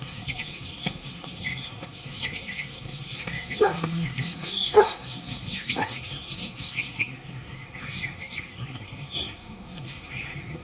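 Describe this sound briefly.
Small birds chirping faintly now and then, with rustling, scraping and a few sharp knocks close to the microphone from a gloved hand working in the soil and handling garden hand tools. A steady low hum runs underneath.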